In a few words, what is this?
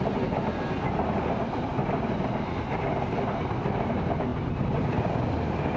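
passenger train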